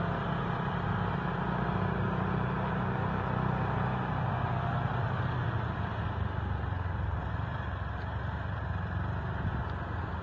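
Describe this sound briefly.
Steady driving noise of a lifted side-by-side UTV on tall mud tires cruising along pavement: a constant low engine and tire hum under a wash of road and wind noise, with no revving.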